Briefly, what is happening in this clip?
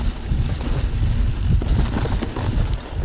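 Wind rushing over a moving camera's microphone while riding.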